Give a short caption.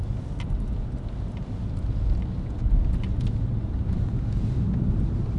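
Toyota Tacoma pickup driving over snow, heard from inside the cab as a steady low engine hum and road rumble.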